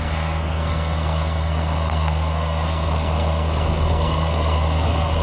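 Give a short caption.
New Holland T7060 tractor's six-cylinder diesel engine running steadily under load while pulling a plough, a low drone that grows gradually louder.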